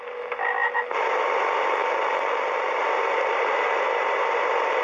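CB radio receiver giving out loud, even static hiss that switches on abruptly about a second in, with faint steady tones under it.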